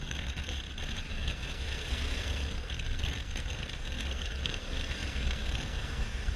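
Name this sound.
motorcycle engine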